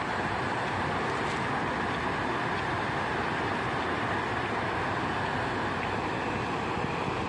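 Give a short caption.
Waterfall swollen by typhoon rain, falling water making a steady rushing hiss.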